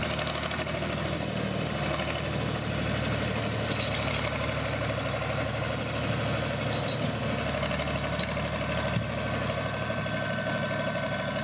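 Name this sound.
tractor engine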